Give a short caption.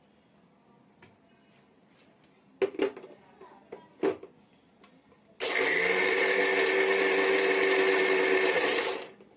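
Knocks and clatter of kitchen utensils.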